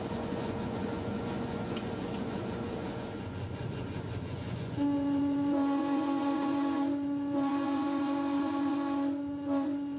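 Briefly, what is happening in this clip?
EMD GP9 diesel locomotive's air horn sounding a chord.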